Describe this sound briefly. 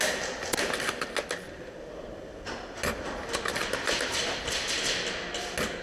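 Airsoft gunfire in a close-quarters fight: scattered sharp cracks, some alone and some in quick runs of three or four, over a steady hiss.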